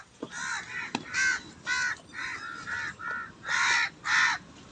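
Crows cawing over and over, about ten short calls in a row.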